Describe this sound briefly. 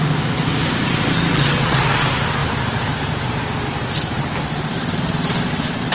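Road traffic.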